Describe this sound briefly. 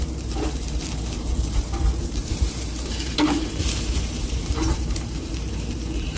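Bacon-wrapped jalapeno poppers sizzling on a charcoal grill grate while steel tongs turn them over.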